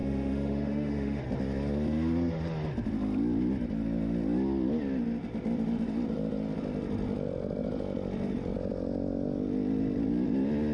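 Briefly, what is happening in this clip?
TPI two-stroke enduro motorcycle engine being ridden hard on a trail, its pitch climbing and dropping again and again as the throttle is opened and shut.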